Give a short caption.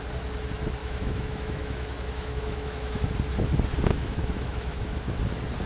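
A motorboat's engine running steadily with a low rumble and a steady hum, under wind buffeting the microphone and water rushing in the wake.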